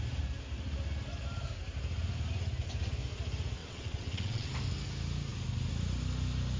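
Pick-up truck engine running as the truck drives along, a steady low rumble heard from the open load bed.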